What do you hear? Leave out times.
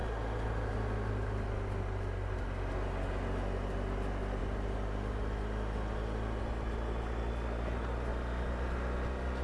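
BMW R1200GS Adventure's boxer-twin engine running steadily while riding on the open road, with wind rush.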